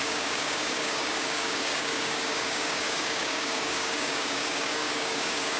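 Heavy rain pouring down in a steady, even rush, with a faint steady hum beneath it.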